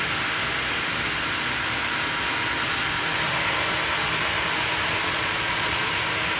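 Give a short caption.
Large sawmill band saw ripping lengthwise through a huge Japanese cedar (sugi) log as the log carriage feeds it along the track. The noise is steady and unbroken, with a constant hum under it.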